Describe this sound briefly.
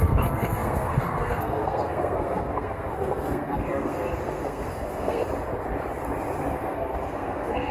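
Indistinct voices of players and people on the sideline, with no clear words, over a steady outdoor background noise.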